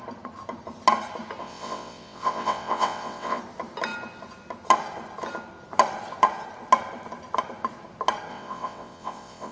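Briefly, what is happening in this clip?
Wooden spatula stirring chopped onion and garlic sautéing in a small saucepan: irregular knocks and scrapes of the spatula against the pan, which rings briefly with each knock.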